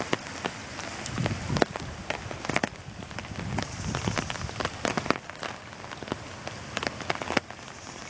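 Heavy rain falling on floodwater: a steady hiss of rain on the water's surface, with many sharp, close drop hits.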